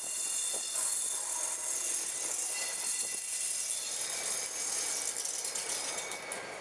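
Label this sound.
freight train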